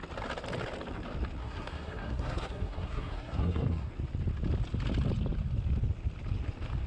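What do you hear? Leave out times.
Wind buffeting the microphone, with the rumble and clatter of a mountain bike rolling over rough trail.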